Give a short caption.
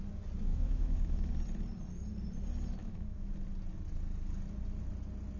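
MAZ-206 city bus in motion.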